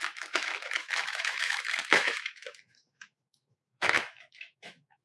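Plastic packaging crinkling and rustling as it is handled, for about three seconds, followed by a short clatter about four seconds in.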